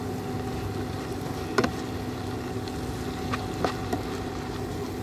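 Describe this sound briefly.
Sweet leaf (pak wan) stir-frying in oyster and soy sauce in a nonstick pan: a steady sizzle, with a few sharp clicks of a plastic spatula against the pan.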